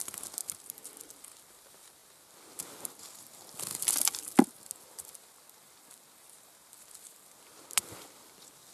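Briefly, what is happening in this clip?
A knife blade scraping and digging into a crumbly bank of gravelly soil, with loose grit and small stones trickling and clattering down. It comes in irregular bursts with scattered sharp clicks.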